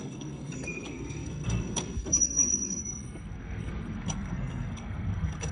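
Steady low rumble of road traffic and vehicles at a highway truck stop, with scattered clicks and knocks and a short high squeak about two seconds in.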